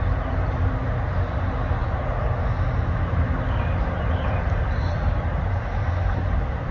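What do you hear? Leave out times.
Steady low outdoor rumble.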